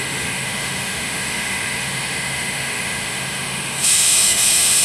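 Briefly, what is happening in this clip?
New York City subway train running on the track.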